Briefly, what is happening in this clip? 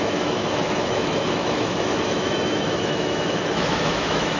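Running blown film line.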